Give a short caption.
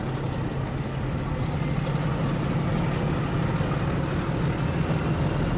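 Class 31 locomotive's English Electric 12SVT diesel engine opening up to full power in a tunnel.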